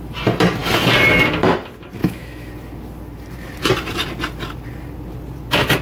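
A knife and plates clattering and scraping on the kitchen counter, with a sharp knock about one and a half seconds in, then two brief clinks later on.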